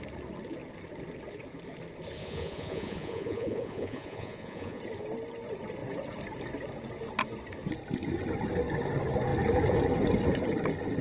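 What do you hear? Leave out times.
Scuba diver's regulator breathing heard underwater.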